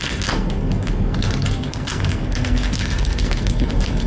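Small plastic seasoning packet of dried seafood flakes crinkling and being tapped as its contents are shaken out over a pot, with quick, irregular clicks and crackles throughout.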